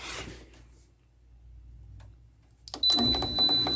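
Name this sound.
air conditioner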